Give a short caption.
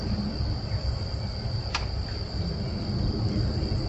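Insects trilling in a steady, high, unbroken tone over a low rumble.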